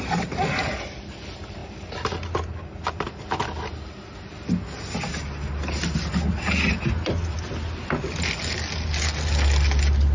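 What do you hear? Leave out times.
Scattered sharp clicks, knocks and scrapes as a gloved hand searches among the parts of a car's engine bay.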